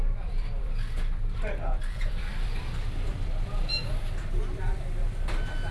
旗津輪渡站, Kaohsiung City - Down from the ferry boat
Down from the ferry boat, Very hot weather, Traffic Sound